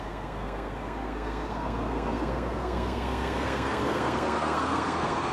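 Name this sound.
train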